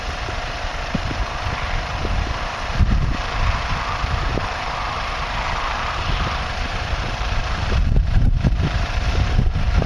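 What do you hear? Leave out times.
Twin 12V air compressors running steadily with a continuous motor hum, pumping up the air beams of a Karsten 350 inflatable tent.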